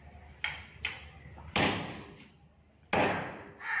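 Meat cleaver chopping cow trotters on a wooden log block: two light taps, then two heavy chops through bone about a second and a half apart, each ringing briefly.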